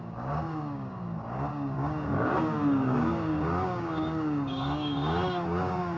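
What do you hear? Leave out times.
Motorcycles running in a group ride, with steady engine and road noise throughout.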